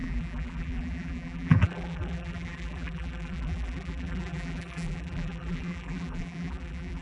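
Handling noise from cables and plastic-wrapped machine parts being moved about, with a sharp double knock about one and a half seconds in, over a steady low hum.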